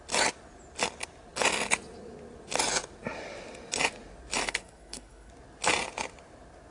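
A striker scraped hard along a small ferrocerium rod from a survival bracelet, about a dozen short rasping strikes at irregular intervals, throwing sparks onto an alcohol prep pad to light it.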